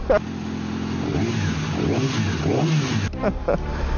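Yamaha Mio Gear scooter's single-cylinder engine running on the move, its pitch rising and falling with the throttle, over steady wind and road noise.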